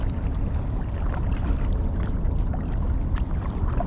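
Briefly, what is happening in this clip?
Kayak on a flowing creek: water sloshing with scattered small knocks and clicks from paddle and hull, over a steady low rumble of wind on the microphone.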